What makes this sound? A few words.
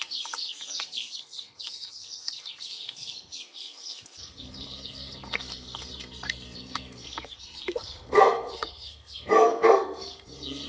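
dog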